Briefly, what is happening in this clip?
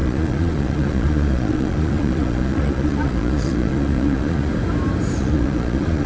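Airbus A320 cabin noise from a window seat beside the wing: the steady rumble of the engines and rushing air during the approach to landing, with a low hum running under it.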